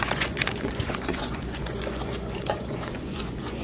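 Rustling and scattered light clicks of handling: a cotton sleeve brushing the camera's microphone while things on the table are moved.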